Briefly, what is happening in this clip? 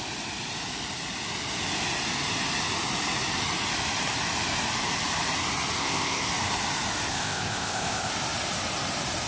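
Steady rush of a creek pouring over low limestone ledges.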